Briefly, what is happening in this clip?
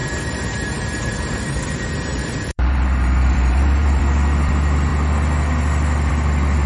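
Caterpillar Challenger rubber-tracked tractor pulling a seed drill at work: a steady engine drone under a constant hiss of the machinery moving through the field.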